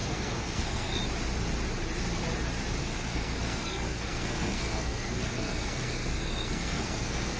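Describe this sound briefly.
Steady rushing noise of heavy cyclone rain, with a low steady hum underneath and no change in level throughout.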